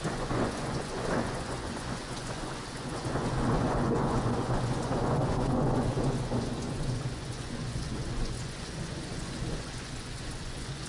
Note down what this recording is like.
Recorded on a roofterrace. Thunder: Rose ringed parakeets and pigeons are eating but eventually they flee the rain that turns into hail a few minutes later. You can also hear the Carillon of the Grote Kerk. Binaural recording.